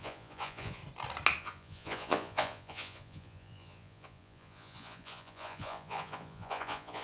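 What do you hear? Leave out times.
Small scissors snipping the corners out of a sheet of cardstock: a string of short, sharp, irregular snips with the card rustling in the hands between them.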